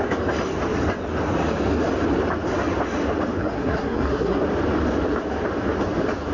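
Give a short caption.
Passenger coach wheels running over the rails, heard through an open window: a steady loud rumble with rapid clicks over the rail joints.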